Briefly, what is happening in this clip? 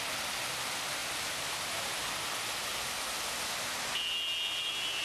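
Steady rushing noise of a heavy downpour and cars ploughing through a flooded road.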